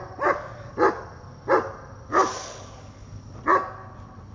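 A dog barking six times in about four seconds, the barks coming further apart toward the end.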